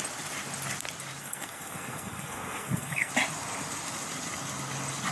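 Cattle hooves trampling on dry dirt as a mob is moved, faint, with a single sharp click about a second in.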